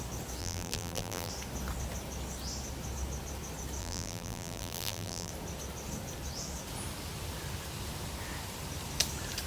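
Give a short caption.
Hollow bamboo sections knocking and clicking as they are set and pressed upright into an earth wall, with handling rustles.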